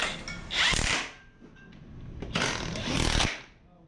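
A cordless impact wrench hammering on a bolt of a Honda engine's transmission case in two bursts, a short one about a second in and a longer one near the end.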